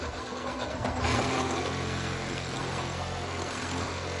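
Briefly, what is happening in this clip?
Milwaukee M18 cordless power tool running as it cuts through PVC tub drain pipe.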